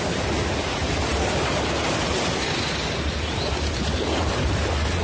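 Surf and shallow water washing over a reef flat at low tide, a steady hiss that swells a little in the middle.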